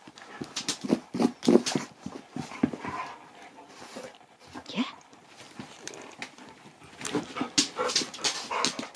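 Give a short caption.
Siberian husky panting in two quick bouts.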